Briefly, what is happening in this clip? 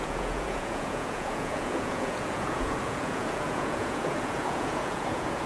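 Fast, shallow river rushing over rocky rapids, a steady wash of water noise.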